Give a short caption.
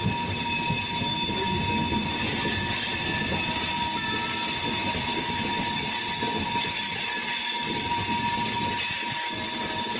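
Passenger train running at speed.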